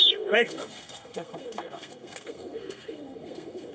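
Domestic pigeons cooing, low wavering coos from several birds overlapping throughout.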